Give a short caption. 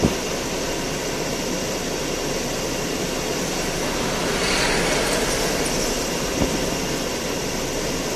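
Road traffic heard from inside a car crawling in a queue: a steady hum of engines and tyres.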